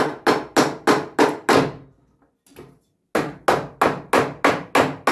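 Hammer tapping a laminated wooden drum along an electric motor's shaft to seat it on the glue: quick even knocks, about three a second. A run of about eight knocks, a pause of about a second and a half, then another steady run.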